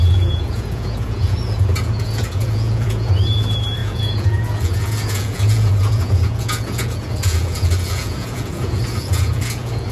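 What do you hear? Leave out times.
Racing pigeons flapping their wings in short flurries as they crowd in to feed at close range, with scattered clicks of beaks pecking seed and occasional cooing.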